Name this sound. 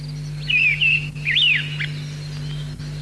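songbird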